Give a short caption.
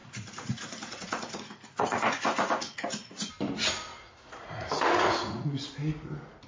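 Putty knife and utility knife blades scraping and cutting loose torn paper and crumbled gypsum from a damaged drywall edge, in irregular scrapes and scratches with short pauses between them.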